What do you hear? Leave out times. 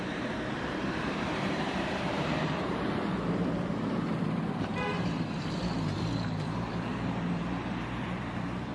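Front-engined Yangtze River city bus engine running on the move.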